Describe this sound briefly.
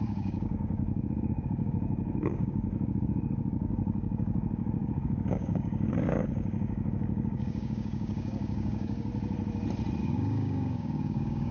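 Ducati motorcycle engine running at low revs as the bike rolls along slowly.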